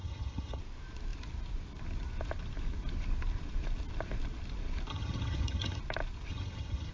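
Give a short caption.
Wind buffeting the microphone during a bicycle ride, a steady low rumble, with scattered sharp clicks and knocks.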